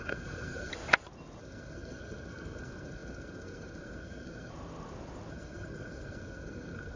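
Outdoor mountain-meadow ambience: a steady hiss, with insects chirping faintly in short runs of rapid high ticks, the clearest run about five seconds in. A single sharp click about a second in is the loudest sound.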